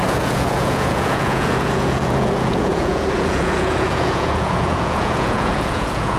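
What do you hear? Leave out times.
Engine and road noise of a vehicle driving, heard from inside the cabin.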